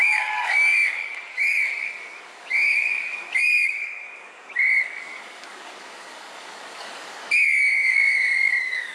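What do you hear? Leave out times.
A hand-blown whistle sounding in a string of about a dozen short, shrill blasts.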